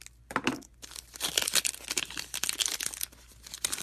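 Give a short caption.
A Pokémon trading card booster pack's foil wrapper being torn open and crinkled by hand.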